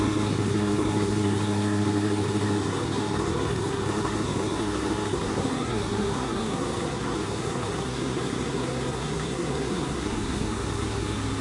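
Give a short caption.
2000 Chevrolet Silverado's 4.8-litre V8 idling steadily through a muffler with its fiberglass packing removed.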